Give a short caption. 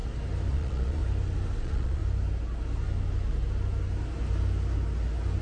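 Sea Ray Sundancer cruiser under way: a steady low rumble of the boat running, with water rushing along the hull.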